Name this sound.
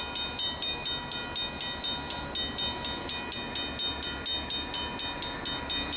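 crossing bell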